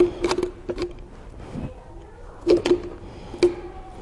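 Metal pipe clinking against the steel rollers of a hand-cranked bead roller as it is set in place: a few sharp metallic clicks with a short ring, a cluster in the first second and another about three seconds in.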